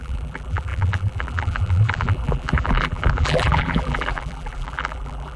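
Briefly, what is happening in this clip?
Surf and splashing water close to an action camera: a low rumble of waves and wind.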